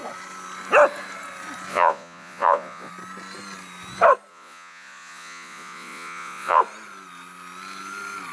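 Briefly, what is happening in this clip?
A dog barking excitedly at a model airplane hovering over the water.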